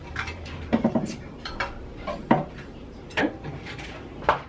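Cups and dishes clinking and knocking against each other and the shelf as they are lifted out of a kitchen cupboard: about seven short, irregular clinks.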